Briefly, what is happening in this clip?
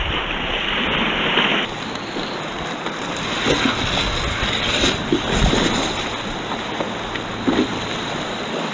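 Turbulent eddying current water rushing and churning around a stand-up paddleboard.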